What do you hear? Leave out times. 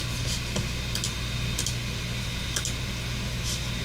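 Light computer mouse clicks, about a dozen at irregular intervals, as installer dialog buttons are clicked through, over a steady low hum.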